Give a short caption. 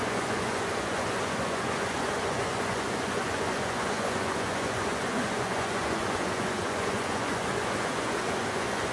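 Small cascade in a rocky mountain stream, water spilling over boulders into a shallow pool with a steady rushing sound.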